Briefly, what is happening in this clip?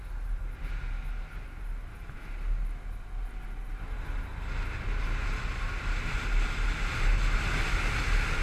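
Wind buffeting the microphone of a GoPro mounted on a moving Honda DN-01 motorcycle, a heavy steady rumble with the bike's engine and road noise underneath.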